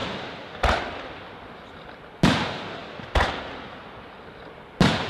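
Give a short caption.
Aerial firework shells bursting one after another, each bang trailing off in a long echo.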